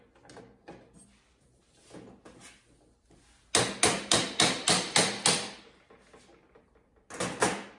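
Hammer tapping on the tubular metal frame of a tripod-stand chair: about seven sharp strikes in a quick run near the middle, then two more near the end.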